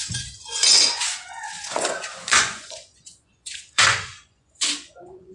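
Steel pipe being handled: several separate short metallic knocks and scrapes with pauses between them.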